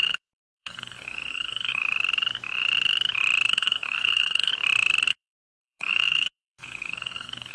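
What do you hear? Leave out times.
Frog call.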